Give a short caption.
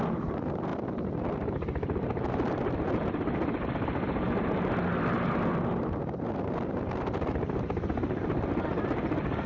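Sea waves surging in and breaking against shoreline rocks.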